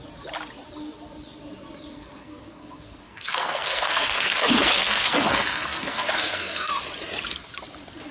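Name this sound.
water splashing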